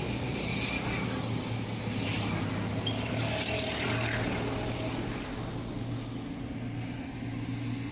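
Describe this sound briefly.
Steady diesel engine hum of a Vögele asphalt paver and the tipper truck feeding it.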